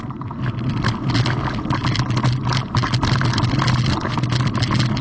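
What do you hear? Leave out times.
Mountain bike rolling over a rough dirt and stone track.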